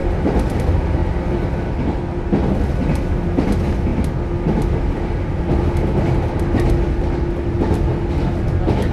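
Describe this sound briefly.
Running sound inside JR West 115-series motor car KuMoHa 115-1513 cruising at steady speed. A steady traction-motor hum sits over the rumble of the wheels, with wheels clicking over rail joints.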